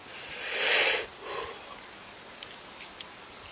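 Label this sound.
breathing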